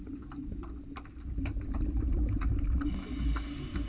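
Underwater sound picked up by a diving camera in its housing: a low rumble of moving water with scattered sharp clicks and crackles. About three seconds in comes a brief hiss of a diver breathing in through a scuba regulator.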